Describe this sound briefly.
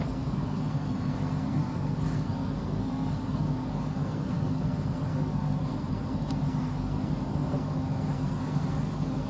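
JCB backhoe loader's diesel engine running steadily under load as the machine digs and loads soil.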